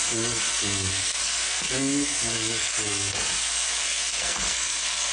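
Chicken wings sizzling as they fry in hot oil in a stainless steel skillet, stirred with a wooden spatula that clicks against the pan a few times. A man's voice sings a tune in steady notes over the sizzle for about the first three seconds.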